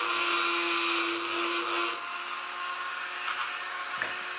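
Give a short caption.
Dremel rotary tool running with a steady whine, its small bit grinding at the leg of a lead toy figure.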